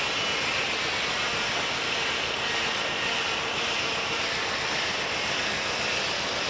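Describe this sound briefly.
Large circular sawmill running steadily.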